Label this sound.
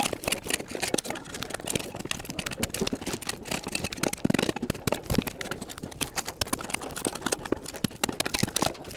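footsteps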